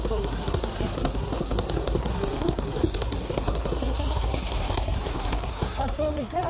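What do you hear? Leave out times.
The Flying Millyard's hand-built 5000 cc V-twin, built from Pratt & Whitney Wasp aero-engine cylinders, idling steadily through its straight-through fishtail exhaust, a fast, even run of heavy firing beats.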